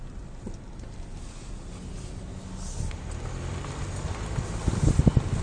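A car driving slowly, a steady low rumble heard from inside the cabin. From about four and a half seconds in, irregular loud gusts of wind buffet the phone's microphone.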